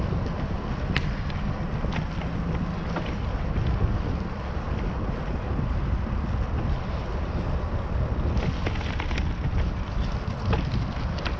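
Wind buffeting a GoPro Hero7's microphone on a moving bicycle, over the rumble of tyres rolling on rough asphalt, with a few sharp clicks about half a second in and a cluster of them near the end.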